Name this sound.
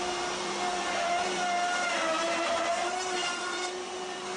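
router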